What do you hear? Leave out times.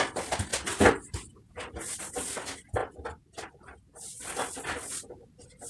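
Paintbrush being stroked along a wall corner while cutting in: irregular scratchy swishes of bristles on the wall.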